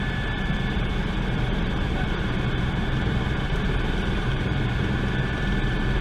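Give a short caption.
Steady in-cabin noise of a Eurocopter EC120 Colibri helicopter in flight: the Turbomeca Arrius turboshaft's high whine over the low, constant rumble of the main rotor.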